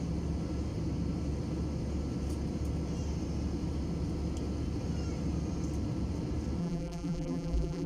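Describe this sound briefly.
Steady cabin noise of an Airbus A321-231 in flight, heard from a window seat over the wing: the rush of airflow and the drone of its IAE V2500 turbofan engines.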